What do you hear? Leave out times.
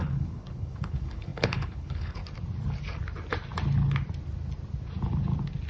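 Newborn kittens suckling at the mother cat: faint, irregular wet clicks and smacks over a soft low rumble.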